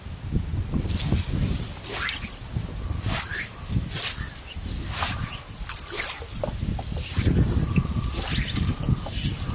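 Fly line and rod swishing through the air in a run of repeated whooshes as a fly cast is worked back and forth, over a low rumble of wind on the microphone.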